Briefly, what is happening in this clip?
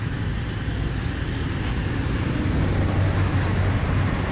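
Street traffic: engines of passing vehicles over a steady hiss.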